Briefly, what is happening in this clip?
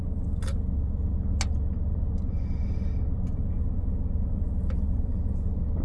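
Steady low hum of a car cabin, with a few faint clicks and soft sipping sounds from drinking out of aluminium cans.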